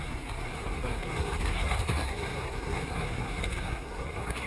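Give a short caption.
Motor scooter engine running steadily at cruising speed, with wind buffeting the microphone.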